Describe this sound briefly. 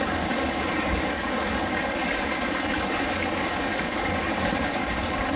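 Steady rushing of a shallow rocky creek flowing over stones.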